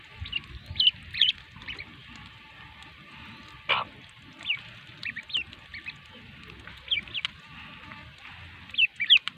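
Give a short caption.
Ducklings peeping with many short, high, falling chirps, mixed with the clucking of the hen that broods them.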